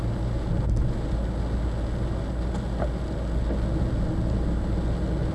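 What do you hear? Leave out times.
Car driving in rain, heard from inside the cabin: a steady low road and engine rumble.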